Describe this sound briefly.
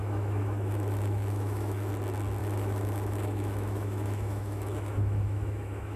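Bombardier Dash 8 Q400 turboprop on its takeoff roll, heard from a window seat beside the engine: a loud, steady low propeller drone over a rushing noise of the engine and airflow at takeoff power.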